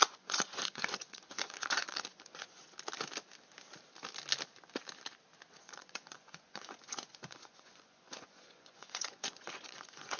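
Foil Pokémon card booster packs crinkling and rustling in irregular crackles as they are shuffled and moved around by hand.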